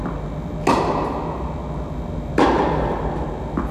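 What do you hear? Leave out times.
Tennis rally.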